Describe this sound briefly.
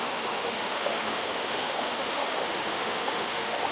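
Steady rush of flowing water, a spring-fed stream running over rocks.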